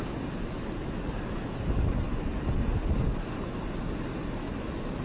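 Wind buffeting the microphone over the steady rush of water pouring below a dam, with stronger gusts from about one and a half to three and a half seconds in.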